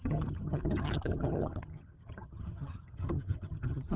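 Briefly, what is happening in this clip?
SUP paddle working in seawater, with splashing and gurgling water and frequent sharp knocks and rubs on the paddle-mounted camera.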